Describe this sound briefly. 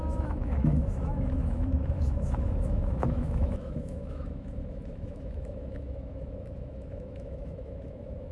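Car moving slowly, its engine and tyre rumble heard from inside the cabin.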